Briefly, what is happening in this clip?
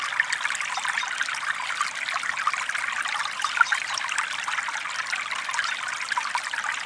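Gentle stream trickling and babbling steadily, a light, even splashing with little deep rumble.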